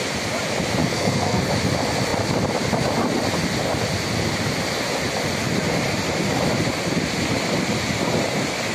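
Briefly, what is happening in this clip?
Loud, steady rushing of the Parvati River's white-water rapids.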